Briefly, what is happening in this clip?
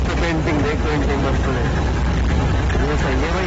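Steady low rumble of a car on the move, heard from inside the cabin, with a voice over it.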